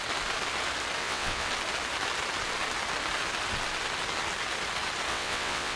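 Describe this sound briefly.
Heavy rain falling steadily on the tent, heard from inside.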